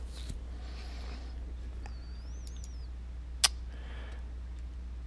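Computer mouse buttons clicking: a few faint clicks, then one sharp, louder click about three seconds in, over a steady low hum. A faint, brief wavering high chirp comes about two seconds in.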